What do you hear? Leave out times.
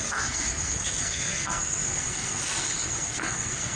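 Steady high-pitched trilling of insects.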